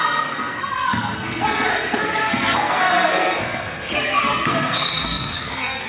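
A basketball bouncing on a hardwood gym floor in a large echoing hall, under voices calling out during play. A short high steady tone sounds about five seconds in.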